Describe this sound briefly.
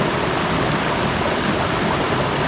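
Rocky stream rushing over boulders and small cascades: a steady, unbroken rush of water.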